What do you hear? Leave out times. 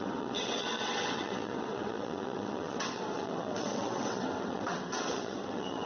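Steady background hum at a sandwich counter.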